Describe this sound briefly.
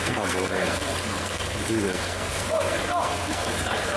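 Scattered shouts and calls from water polo players and spectators over a steady low hum.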